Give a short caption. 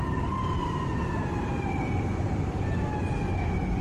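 An emergency vehicle's siren wailing.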